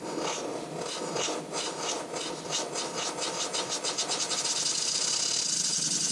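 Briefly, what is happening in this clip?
The felt tip of an alcohol-based Touch twin marker scratching across paper in rapid back-and-forth colouring strokes, filling in a shape.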